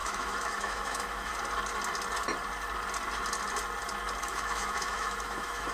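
KitchenAid 7-quart Pro Line stand mixer's DC motor running steadily at its lowest, stir speed, its dough hook turning through dry flour and liquid at the start of mixing pizza dough. There is one sharp click about two seconds in.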